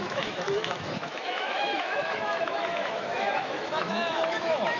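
Spectators' voices in the stands of a baseball game, several people talking and calling out over one another, with scattered sharp clicks.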